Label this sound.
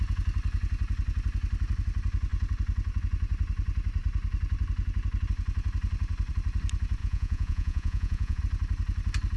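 ATV engine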